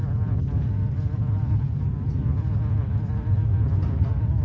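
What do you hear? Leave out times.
A fly buzzing loudly and continuously, its pitch wavering slightly.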